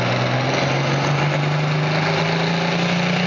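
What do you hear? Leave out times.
1972 John Deere 4320 hot farm tractor's turbocharged six-cylinder diesel at full throttle on a pull.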